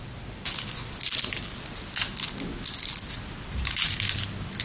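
Crisp, flaky baked börek pastry crackling and crunching as a table knife cuts into its layers, in short, sharp, irregular crunches.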